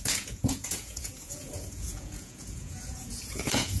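Baseball trading cards being handled and set down: a few faint, brief taps of card stock, with a sharper tap about three and a half seconds in.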